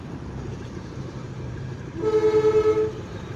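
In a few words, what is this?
train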